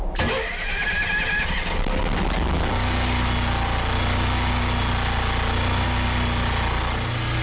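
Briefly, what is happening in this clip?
Kohler 5E 5 kW gasoline marine generator being started.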